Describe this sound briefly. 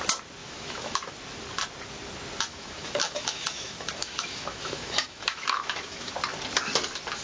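Close-miked eating sounds of two people eating spaghetti: wet, crackly mouth sounds with many quick clicks of forks against plates.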